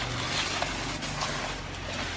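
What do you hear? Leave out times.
A steady low motor drone, with fresh banana leaves rustling and scraping as they are handled and cut along the midrib.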